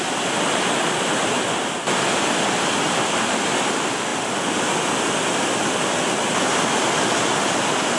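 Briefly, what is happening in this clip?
The Hubelj river's spring in flood, swollen by heavy rain into a waterfall and whitewater cascade, rushing in a steady, dense wash of noise with two brief dips in level.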